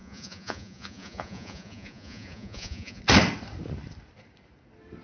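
A ground-lit firework going off: scattered small crackles and pops as it takes light, then a sharp bang about three seconds in as it sends sparks shooting upward, and a second loud bang near the end that carries on into crackling.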